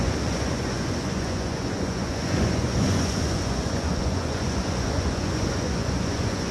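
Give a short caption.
Rough sea breaking in heavy surf: a steady wash of breaking waves with a few brief louder surges.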